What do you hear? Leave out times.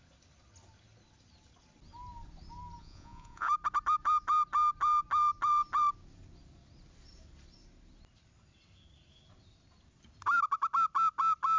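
Zebra dove (perkutut) singing close up.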